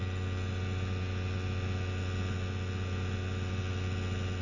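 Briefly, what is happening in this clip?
Paramotor engine and propeller running steadily at a constant throttle, a loud, even drone with an unchanging pitch.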